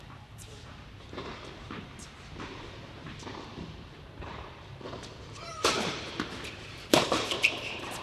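Tennis ball struck by rackets in a rally on an indoor hard court: a quiet stretch, then three sharp pops in the second half, about a second and a half apart.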